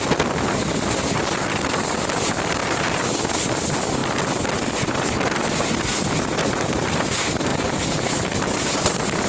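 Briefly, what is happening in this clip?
Wind rushing steadily over a phone microphone held at the open window of a passenger train running at speed, mixed with the train's running noise on the track.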